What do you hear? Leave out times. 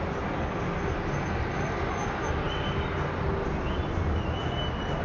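City street traffic: cars and taxis driving slowly past in a steady stream, engines running with a low rumble under a constant hum of street noise.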